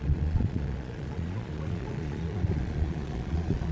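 Wind buffeting the microphone: a loud, low, gusty rumble with irregular pops.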